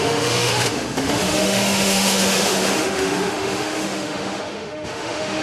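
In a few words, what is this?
car engine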